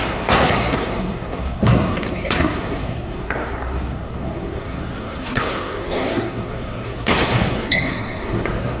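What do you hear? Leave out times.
Badminton rally.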